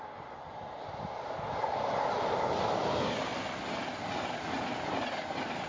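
A Virgin Trains East Coast diesel High Speed Train (Class 43 power car and Mark 3 coaches) passing at speed, growing louder as it approaches and loudest about one and a half to two and a half seconds in. Then a steady rush and rumble of the coaches' wheels on the rails as the carriages go by.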